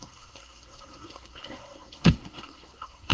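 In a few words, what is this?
knocks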